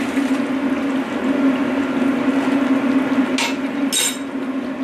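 A big stockpot of curry simmering and bubbling over a steady low hum. Two brief sharp clatters come about half a second apart near the end.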